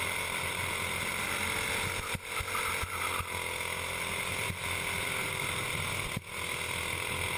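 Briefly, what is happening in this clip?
Racing kart engine running at speed, heard from the kart itself, its pitch rising and falling gently as the kart goes through the corners, with a few brief drops in level along the way.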